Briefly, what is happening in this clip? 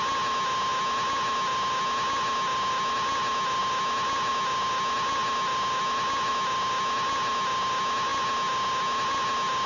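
A man's scream, drawn out artificially into one unbroken, held 'aaaa' at a steady pitch, with no breaks or changes.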